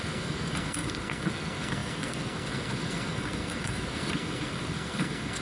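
Fingers working the plastic coolant drain valve under a Jaguar XJR's radiator: a few faint clicks and handling noises, the sharpest about half a second in and about three and a half seconds in, as the valve is turned open to drain the coolant.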